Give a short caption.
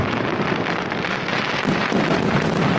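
Aerial firework shells bursting in a dense, overlapping barrage with crackling throughout.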